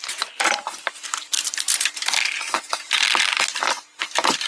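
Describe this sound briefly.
Hands handling a small circuit board and its plastic LEDs.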